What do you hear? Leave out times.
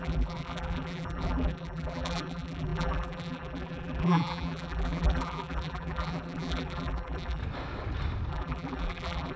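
Enduro motorcycle ridden over rough ground, recorded on board: engine noise mixed with heavy wind noise on the microphone, broken by frequent knocks and clatter from the bike.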